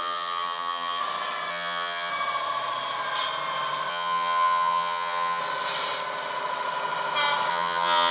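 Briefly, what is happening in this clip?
ESU LokSound sound decoder in a Bachmann Class 66 model playing the Class 66's EMD two-stroke diesel engine through a small speaker.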